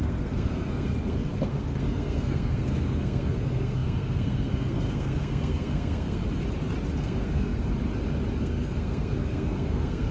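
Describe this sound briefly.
Inside a city bus under way: a steady low rumble of engine and road noise.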